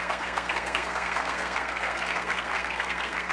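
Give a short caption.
Audience applauding.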